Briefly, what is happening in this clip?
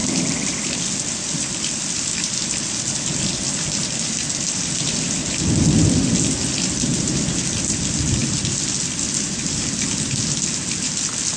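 Steady rain falling.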